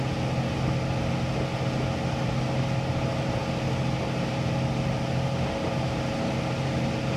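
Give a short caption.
Motorboat engine running steadily at towing speed, a constant drone over a steady rushing noise.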